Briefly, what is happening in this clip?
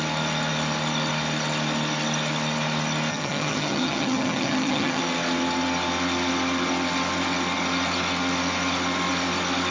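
Suzuki 9.9 hp kicker outboard running at raised throttle with the boat under way.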